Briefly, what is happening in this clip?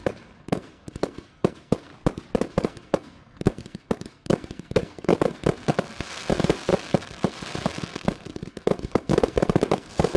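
Aerial firework display: a rapid, near-continuous barrage of bangs from bursting shells, broken by a few short lulls.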